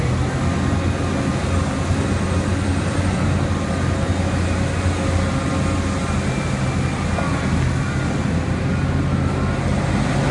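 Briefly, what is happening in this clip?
Liebherr R 984 crawler excavator's diesel engine and hydraulics working steadily under load as it digs, swings and dumps a bucket of earth into a dump truck, the engine note shifting with the load.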